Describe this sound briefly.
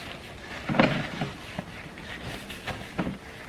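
Paper towel rustling as it is wrapped by hand several times around a loaf of bread.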